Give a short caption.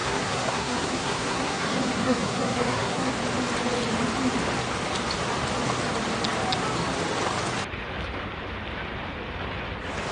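Heavy rain falling steadily, with faint voices underneath.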